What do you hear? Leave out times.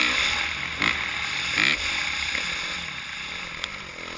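Dirt bike engine heard from on the bike, revving up and dropping back again and again as the rider accelerates, shifts and rolls off around a motocross track.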